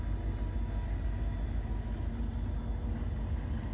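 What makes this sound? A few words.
train horn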